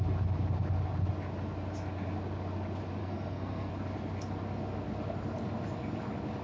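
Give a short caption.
Isuzu PJ-LV234L1 city bus's diesel engine running as the bus drives, heard from inside the cabin.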